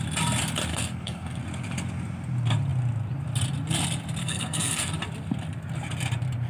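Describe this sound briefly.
Stone hand-mill (chakki) grinding disc, fitted as a bicycle's front wheel, rolling over a dirt track. A low rumble runs under irregular clicks and scrapes.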